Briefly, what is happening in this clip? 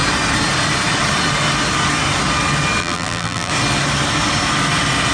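Steam boiler plant room in operation: a steady, loud machinery roar with a low hum underneath and faint high whines that come and go.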